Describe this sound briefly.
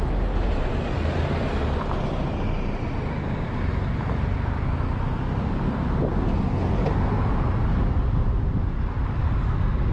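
A car driving on city streets: steady engine and tyre rumble, heaviest at the low end.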